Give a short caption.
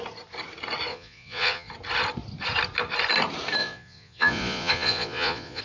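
Metal hand-tool work on a ZIL truck's rear wheel hub.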